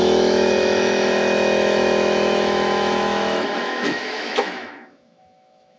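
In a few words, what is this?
fuel pump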